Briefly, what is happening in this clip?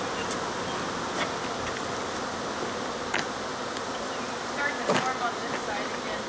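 A swarm of bees buzzing in the air, a steady hum.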